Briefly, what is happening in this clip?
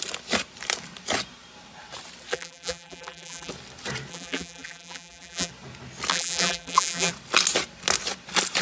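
Hand squeezing and kneading thick slime: quick runs of crackling, popping clicks as trapped air pockets burst.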